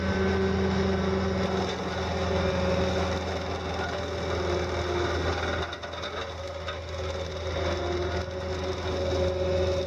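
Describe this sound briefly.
Brown Raptor forestry mower head, driven by a 13 GPM hydraulic motor on a CAT 305.5E mini excavator, spinning and chewing through brush and small trees, over the steady hum of the excavator's diesel engine. The sound is continuous.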